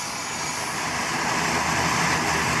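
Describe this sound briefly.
ATR 72-600 turboprop airliner's engines running on the ground, a steady whine over engine noise.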